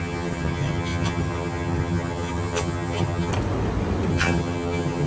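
A few sharp little clicks and ticks from hands working an electrical cable at the plastic end of an LED batten fixture, the loudest about four seconds in, over a steady low hum.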